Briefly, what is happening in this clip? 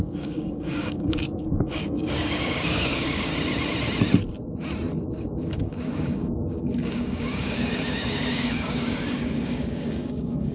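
Axial Capra RC rock crawler's electric motor and geared drivetrain whining as it creeps up a rock, rising and falling in pitch with the throttle. Now and then there are sharp clicks and knocks as the tyres and chassis hit the rock.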